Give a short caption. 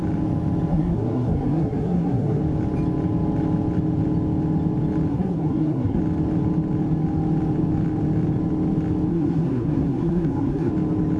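Boeing 777-200ER's jet engines at takeoff power, heard inside the cabin over the wing: loud, steady engine noise with low rumble and several steady tones.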